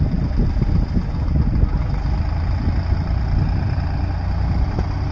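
Escort 355 tractor's diesel engine running steadily at idle while its tipper trolley is raised to unload soil.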